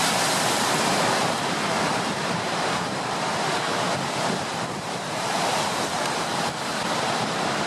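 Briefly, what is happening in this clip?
Stormy sea surf: waves breaking and washing ashore in a continuous rush.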